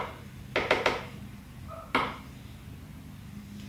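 A few light knocks and clicks of a plastic blender jar being handled on the countertop, a small cluster about a second in and one more about two seconds in, with quiet room tone between; the blender motor is off.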